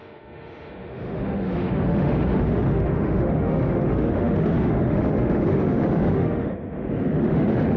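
Rocket engines at liftoff: a loud, deep rumble that builds up about a second in, dips briefly about six and a half seconds in, then comes back.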